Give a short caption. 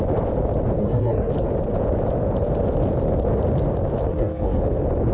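Hurricane Delta's eyewall wind blasting across a car-mounted camera's microphone: a loud, steady, rumbling roar, with faint ticks of rain.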